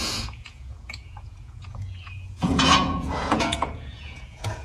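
Light metallic clinks and rattles with soft handling rustle, a few sharp clicks, and a louder cluster of clatter about two and a half seconds in.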